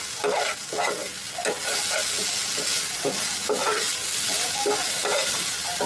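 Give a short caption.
Sliced okra and onion sizzling in a small frying pan while a spatula stirs and tosses it, with frequent irregular clinks and scrapes of the spatula against the pan over a steady hiss.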